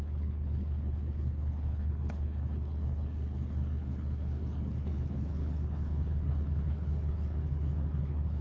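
Mercedes-Benz Actros truck's diesel engine idling steadily, a low even rumble heard from inside the cab, with a faint click about two seconds in; the sound cuts off abruptly near the end.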